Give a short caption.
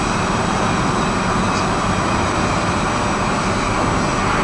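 Electric forklift's motors and hydraulics running: a steady whine and hiss while the mast lowers the forks and the truck manoeuvres.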